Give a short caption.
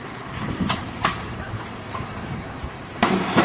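Steam locomotive working hard as it pulls away with its train, its exhaust beating in a quick, steady rhythm of chuffs with hiss between them.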